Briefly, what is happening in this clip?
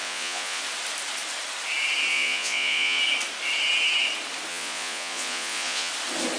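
Steady rain falling into a shallow puddle on a paved floor: an even hiss with scattered splashes of single drops.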